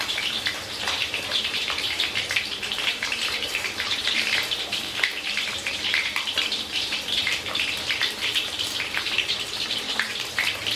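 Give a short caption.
A whole fish and garlic cloves frying in hot oil in a pan: a steady, dense sizzle with fast fine crackling.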